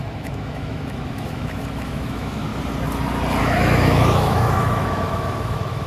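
A motor vehicle passing by over a steady low background rumble: it grows louder to a peak about four seconds in, its pitch sliding down as it goes past, then fades.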